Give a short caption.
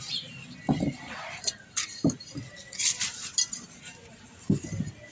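Small plant pots being handled: a string of separate sharp knocks and clinks as they are picked up and set down.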